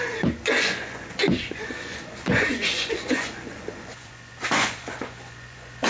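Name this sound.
punches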